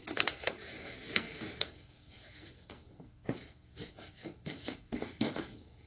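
Brown paper bag crinkling and rustling in short scratchy bursts as a foot pokes and scratches inside it, in two spells of a couple of seconds each.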